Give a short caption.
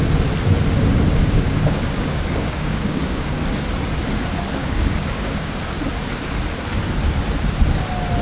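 Steady heavy rain with rolling thunder.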